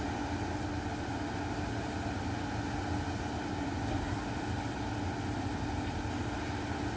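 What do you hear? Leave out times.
Hitachi hydraulic excavator's diesel engine running steadily, with a dump truck's engine running alongside.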